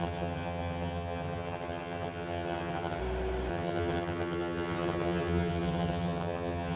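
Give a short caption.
Bobcat skid-steer loader's engine running steadily while it works, its pitch shifting up and down a few times.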